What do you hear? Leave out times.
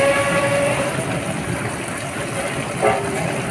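Pancit bato noodles and sauce simmering in a frying pan on a stove: a steady bubbling hiss.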